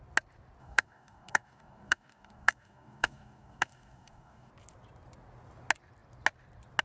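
A wooden branch used as a baton strikes the spine of a fixed-blade bushcraft knife, driving the blade down through a knotty upright stick to split it. The sharp knocks come about two a second, eight in a row, then a pause of about two seconds and three more.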